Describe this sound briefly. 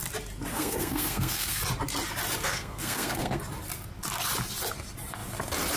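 A cardboard box and its packaging being opened by hand: tape and cardboard tearing.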